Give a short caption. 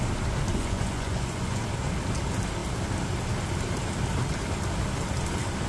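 Steady rain-like hiss with faint scattered ticks.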